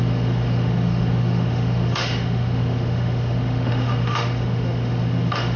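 Steel pipes clinking against the chop saw's steel vise and deck as they are shifted by hand: three sharp metallic knocks, the loudest about two seconds in. A steady low hum runs underneath.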